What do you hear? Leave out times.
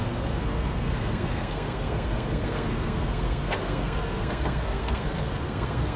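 Steady, loud outdoor street ambience.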